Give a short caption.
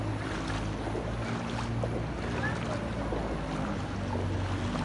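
Floodwater sloshing and splashing around wading legs, over a steady low rumble.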